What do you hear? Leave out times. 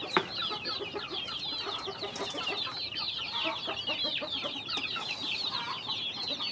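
A flock of young chickens peeping non-stop in a dense, high chatter, mixed with lower clucks, while they feed. A few sharp taps stand out now and then.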